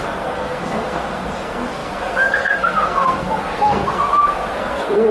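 A person whistling a few notes that step downward, about two seconds in, then a short higher whistled note a second later, with a brief low hum near the end. A soft knock at the very start.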